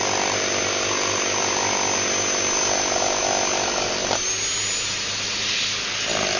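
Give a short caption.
Corded rotary hammer set to hammer-only, pounding a ground rod into the soil.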